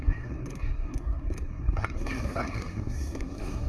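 A hooked carp splashing and thrashing at the surface close to the bank while being played, several short splashes in the second half, over a steady low hum.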